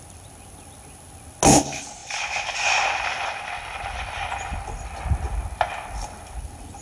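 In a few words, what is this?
rifle shot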